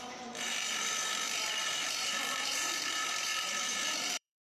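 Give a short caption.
Bench grinder wheel grinding a metal rod, a dense hissing whine with many high tones.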